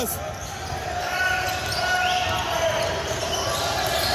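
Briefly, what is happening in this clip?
Sounds of a basketball game in a large gym: a ball dribbling on the hardwood floor, with several short sneaker squeaks and background voices from the bench and spectators.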